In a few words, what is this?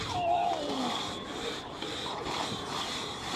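crosscut saw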